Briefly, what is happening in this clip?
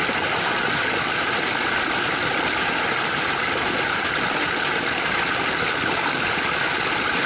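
Small spring-fed trickle of water falling over a mossy rock ledge and splashing into a shallow, stony pool: a steady babble with no breaks.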